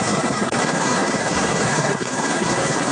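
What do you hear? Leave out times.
UH-60 Black Hawk helicopter in flight, heard from inside the cabin: a loud, steady rotor and engine noise with a high steady whine running through it.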